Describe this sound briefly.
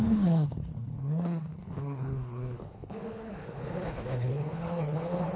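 Rally cars driven flat out on a gravel stage, engines revving high, with the pitch climbing and dropping again and again through gear changes and lifts.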